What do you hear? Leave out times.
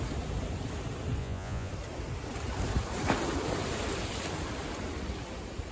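Sea waves breaking and washing in.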